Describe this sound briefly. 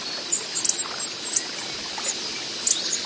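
Coppery-headed emerald hummingbird calling: a fast, continuous stream of thin, very high ticks and chips, mixed with short lower chirps.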